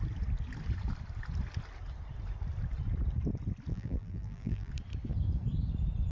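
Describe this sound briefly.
Wind buffeting the microphone in uneven gusts, over small waves lapping against the stony shore of a reservoir.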